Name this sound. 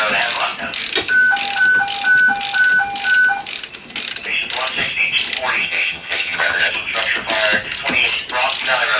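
ratchet wrench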